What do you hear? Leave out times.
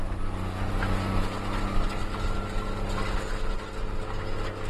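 Case IH tractor's diesel engine running steadily under load while pulling a field cultivator through dry soil.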